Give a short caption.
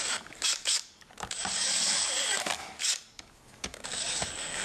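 Clicks and knocks of small metal parts and cap screws being fitted onto an engine.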